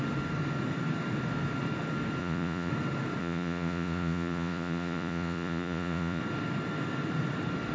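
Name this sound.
CNC router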